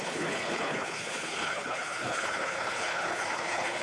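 Mud drag race vehicle's engine running steadily, with wind noise on the microphone; a steady low tone sets in about two and a half seconds in.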